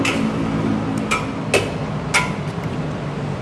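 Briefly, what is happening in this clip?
Kitchen noise: a steady low mechanical hum with a handful of sharp clinks and knocks of utensils.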